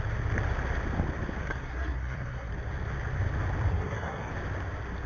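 Wind buffeting the microphone and water churning along the hull of a sportfishing boat under way, over a steady low drone from the boat.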